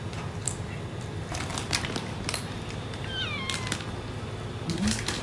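A tabby cat meows once, a call that falls in pitch, a little past the middle. Scattered light clicks run throughout, which fit a kitten eating from a steel food bowl.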